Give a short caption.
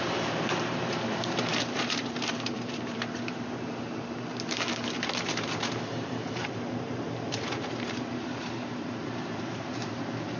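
Steady hum of kitchen machinery with scattered clicks and rustles as octopus pieces are bagged.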